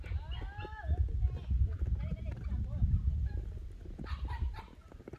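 Outdoor wind rumbling on the microphone, with a few short gliding calls about half a second in and scattered faint farmyard animal or voice sounds in the background.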